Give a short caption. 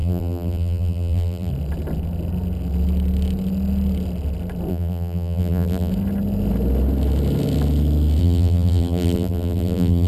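Dodge Ram race truck's Cummins turbo-diesel engine heard from inside the cab.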